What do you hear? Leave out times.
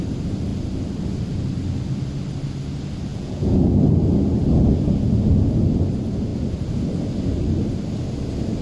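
Thunder rumbling steadily.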